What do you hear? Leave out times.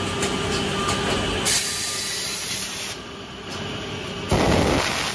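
HK968 automatic edge banding machine running: a steady mechanical rumble and hiss from its motors and feed conveyor, with scattered sharp clicks.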